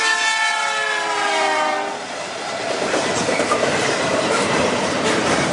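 Diesel freight locomotive's horn sounding as it passes, its chord dropping in pitch with the Doppler effect and stopping about two seconds in. Then the clickety-clack and rolling noise of double-stack container cars going by.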